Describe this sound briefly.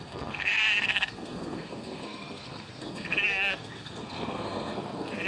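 Sheep bleating.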